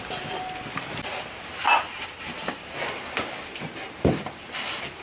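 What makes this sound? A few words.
earthenware dishes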